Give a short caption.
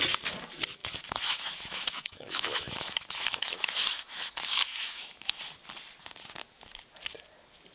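Close scratching, rustling and sharp clicks from a plastic strip and tape being worked inside a subwoofer's magnet voice coil gap to pick out metal shavings.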